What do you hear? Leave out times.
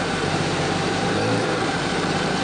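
Antique two-stroke engine running on a makeshift modern carburetor.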